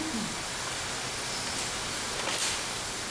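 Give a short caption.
Steady hiss of background noise in a small room.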